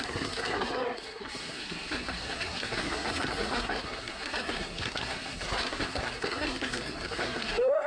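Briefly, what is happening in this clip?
Mountain-bike riding noise on a dirt trail: tyres rolling and chattering over rough ground, with wind rush on the camera microphone.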